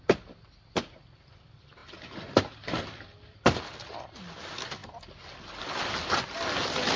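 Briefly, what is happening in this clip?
Rustling of leaves and stalks, with about eight sharp knocks or chops at uneven intervals, from bananas being cut and handled.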